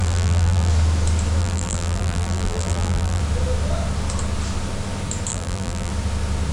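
A few computer mouse clicks, some in quick pairs, over a steady low electrical hum.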